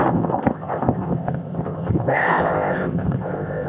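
Sea water splashing and sloshing close to the microphone as a snorkeler treads water at the surface, with a busy patter of small splashes throughout.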